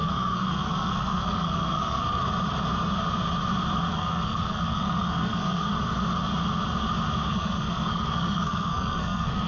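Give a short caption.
Dirt bike engine running steadily at cruising speed, with wind buffeting the bike-mounted camera's microphone.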